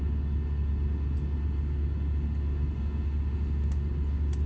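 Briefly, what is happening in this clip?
Airbus A320-200 cabin noise in flight: a loud, steady, deep rumble of engine and airflow, with faint steady whining tones above it.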